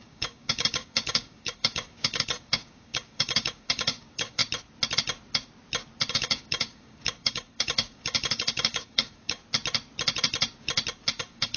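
Vintage straight Morse key being tapped to send code: its lever and contacts click sharply, in quick clusters separated by short pauses.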